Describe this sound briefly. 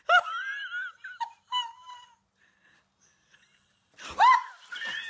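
A person laughing hard in high-pitched, wheezing whoops that rise and fall in pitch, in several outbursts.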